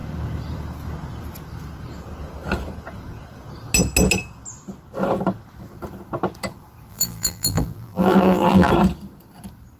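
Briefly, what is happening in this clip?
Metal parts of a meat grinder clinking and scraping as it is taken apart and its auger is drawn out of the barrel.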